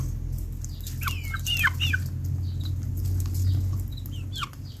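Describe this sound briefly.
Domestic hens feeding, with short clucks, chirps and pecking clicks scattered throughout, over a steady low hum.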